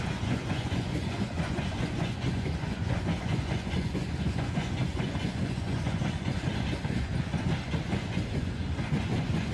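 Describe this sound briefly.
Freight train passing close by: a long string of covered hopper wagons and tank cars rolling steadily, wheels clattering over the rails.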